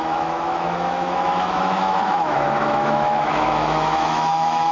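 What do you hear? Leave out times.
Honda CB125 cafe racer motorcycle engine running at high revs.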